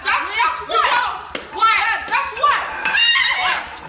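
Several excited voices shouting and cheering over one another, too overlapped to make out words.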